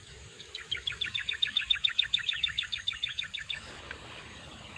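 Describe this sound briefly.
Wild birds calling.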